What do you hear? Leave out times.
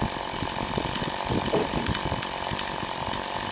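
Jonsered chainsaw running at idle.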